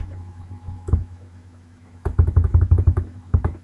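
Computer keyboard keystrokes: a couple of single key presses, then a quick run of about ten presses in a second and one more, as a stretch of code is deleted. A steady low hum runs underneath.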